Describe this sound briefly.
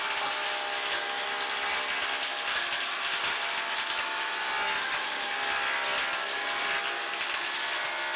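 Thickness planer running and cutting a wooden plank: a steady machine whine of several tones over a loud, even hiss of the cutters shaving the wood.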